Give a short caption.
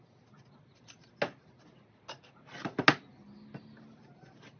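Pine timber pieces handled and set down on a plywood workbench: scattered light wooden knocks and clicks.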